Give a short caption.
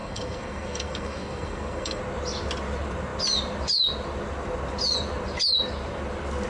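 Common chaffinch singing.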